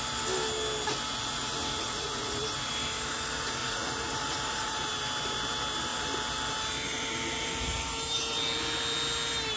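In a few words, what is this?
rotary tool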